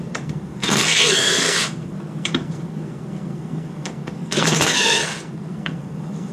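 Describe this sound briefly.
Cordless power driver spinning out oil pan bolts on a 4.0 inline-six engine.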